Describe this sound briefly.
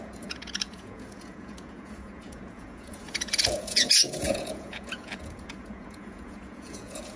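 Budgerigars moving about in a wire cage. It is quiet for most of it.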